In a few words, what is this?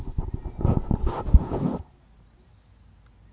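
microphone noise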